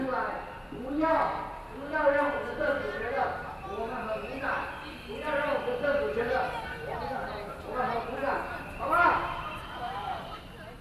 Gongyuan Rd., Zhongzheng Dist., Taipei City - Labor protest